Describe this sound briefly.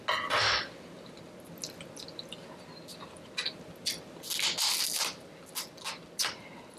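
Close-miked mukbang eating sounds from a seafood boil: wet chewing with crunchy, crackling bites in bursts.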